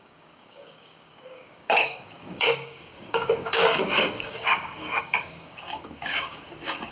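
Steel spoon and stainless steel idli plates clinking and knocking together as batter is spooned into the moulds and the plates are handled. There is a quick run of sharp metal clinks, starting about two seconds in.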